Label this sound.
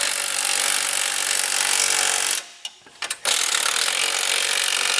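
impact wrench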